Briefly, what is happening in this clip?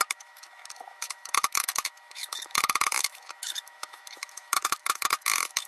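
Metal parts of a Ludwig Speed King bass drum pedal clicking and clinking as it is taken apart on a workbench, in quick, irregular clusters of sharp taps.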